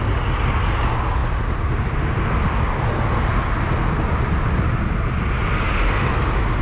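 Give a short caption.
Wind buffeting a bike-mounted action camera's microphone while cycling, a steady low rumble.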